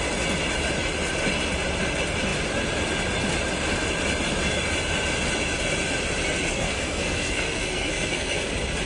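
Freight train of open gondola and hopper wagons rolling past, a steady noise of steel wheels running on rails, with a faint high whine over it.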